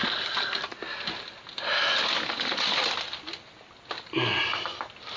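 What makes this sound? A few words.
person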